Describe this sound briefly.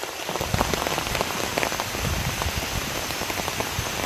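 Steady rain falling, a continuous hiss dotted with many small drop impacts.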